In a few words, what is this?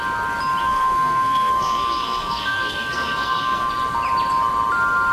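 ambient music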